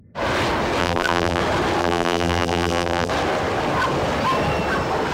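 Military helicopter flying low overhead, its rotor and engine noise loud and steady, with a voice briefly audible near the end.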